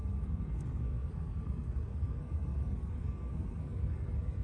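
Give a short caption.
Low, steady background rumble with no bird calls.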